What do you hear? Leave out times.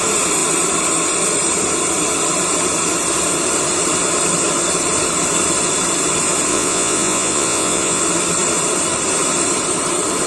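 Gas stove burner running with a steady hiss under a wok of diesel being heated.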